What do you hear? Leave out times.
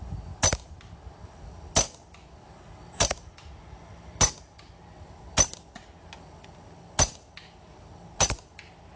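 Browning Buck Mark Field Target .22 LR semi-automatic pistol firing CCI subsonic segmented hollow-points through a Huntertown Guardian SS 22 suppressor.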